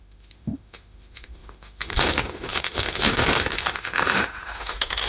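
Clear plastic bag of small crimp connectors crinkling as it is handled. It starts about two seconds in, after a few light clicks, and stops near the end.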